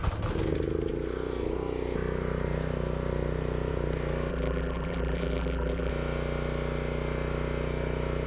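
Briggs & Stratton CR950 engine on a Craftsman 3000 PSI pressure washer cranked and catching almost at once. It settles into a steady run about one and a half seconds in, with high-pressure water spraying from the wand.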